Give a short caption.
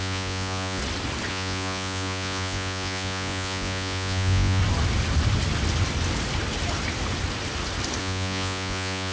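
Steady rain falling, an even hiss.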